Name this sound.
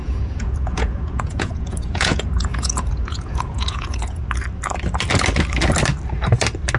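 plastic packaging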